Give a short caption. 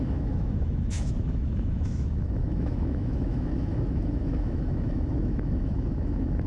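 Diesel-hauled passenger train rolling along the track beside the trail, a steady low rumble of its wheels and locomotive, heard from a bicycle riding alongside at about 18 mph.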